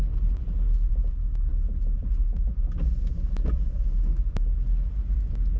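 Car driving slowly, with a steady low road and engine rumble. Sharp ticks of raindrops come every so often.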